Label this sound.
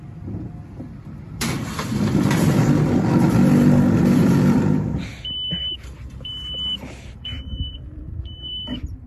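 shopping cart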